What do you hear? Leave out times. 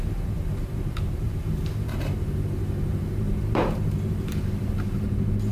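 Kitchen wall-cupboard doors being opened and handled: a few scattered clicks and knocks.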